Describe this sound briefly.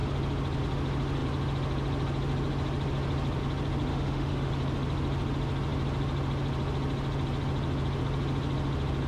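Robinson R44 helicopter in cruise flight, heard from inside the cabin: a steady, unchanging drone of engine and rotor with a constant low hum.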